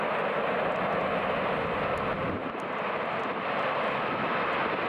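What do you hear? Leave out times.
Airbus A340-600's four Rolls-Royce Trent 500 jet engines running at high power as the airliner rolls along a wet runway.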